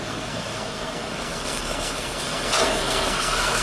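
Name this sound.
scraping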